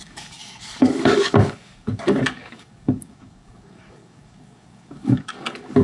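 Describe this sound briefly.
A canvas on its wooden frame being handled on a tabletop: a soft rubbing scrape.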